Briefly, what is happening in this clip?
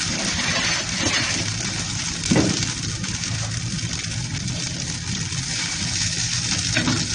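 A corn tortilla dipped in guajillo chile sauce frying in hot oil in a skillet: a steady sizzle that eases slightly over time, with a few light knocks along the way.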